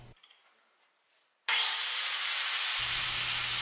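Angle grinder with a cutting wheel switched on after near silence, a whine rising as the wheel spins up about halfway in, then running with a steady high-pitched hiss.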